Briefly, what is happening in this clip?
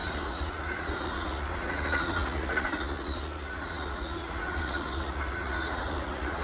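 Long train of Amtrak Auto Train autorack cars rolling past: steel wheels on rail with a steady low rumble, rhythmic clicking of wheels over rail joints, and a steady high wheel squeal.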